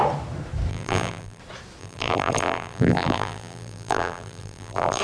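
A metal table knife and a butter dish handled on a kitchen countertop: a few separate clinks and knocks, the sharpest about a second in and about four seconds in.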